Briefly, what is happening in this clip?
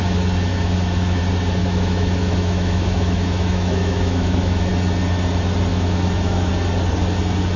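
Kubota combine harvester's diesel engine and cutting and threshing machinery running steadily under load while harvesting rice, heard from inside the cab as a loud, constant low drone.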